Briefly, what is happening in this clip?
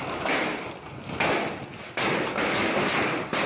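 Heavy hailstorm: large hailstones pelting the ground in a dense, continuous hiss of falling ice, with frequent loud thuds of single stones striking.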